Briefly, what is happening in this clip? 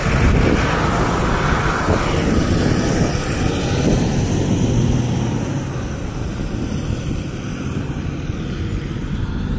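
A road vehicle driving away, its engine and tyre noise fading steadily.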